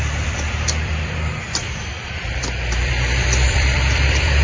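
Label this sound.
grub hoe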